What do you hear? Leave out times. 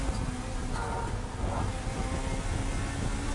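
Turbocharged Honda K20 four-cylinder race engine heard from inside the cabin.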